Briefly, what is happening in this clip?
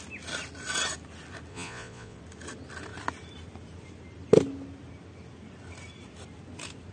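Raw mango being sliced into strips on a blade: soft rasping cuts and scrapes.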